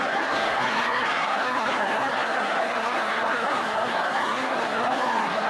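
Canned audience laughter from a laugh track: many people laughing together at an even level.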